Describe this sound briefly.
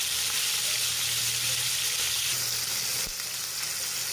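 Hilsa fish steaks sizzling as they fry in hot oil in a non-stick frying pan.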